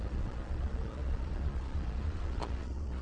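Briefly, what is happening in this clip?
Steady city street traffic noise: a constant low rumble of cars.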